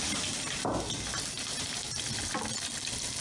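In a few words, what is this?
frying pan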